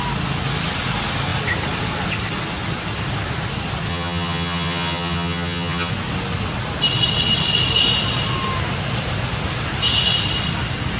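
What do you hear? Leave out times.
Steady low mechanical rumble.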